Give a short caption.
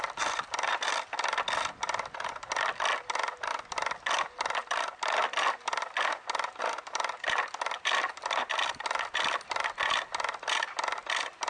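A large gouge cutting a maple blank on a pole lathe as it is roughed round. The cut comes and goes in a fast, even rhythm of short scraping strokes as the work spins back and forth.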